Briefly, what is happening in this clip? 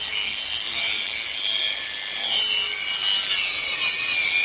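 Small machine sander with a sandpaper disc wet-sanding the plastic lens of a yellowed motorcycle headlight, taking off the oxidised surface.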